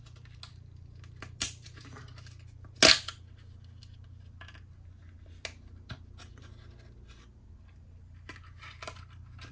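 Thin clear plastic blister packs crackling and clicking as the gummies are handled and one is worked out of its blister. Two sharp crackles come about one and a half and three seconds in, the second the loudest, followed by lighter scattered clicks.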